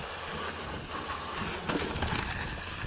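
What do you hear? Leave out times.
Wind buffeting a camera microphone over the rumble of mountain bike tyres rolling fast on a dirt trail, with scattered clicks and rattles from the bike over bumps.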